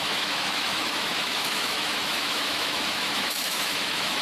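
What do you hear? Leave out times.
Steady hiss of rain falling, mixed with a paper-and-cardboard fire burning in a kettle barbecue, with a few faint crackles.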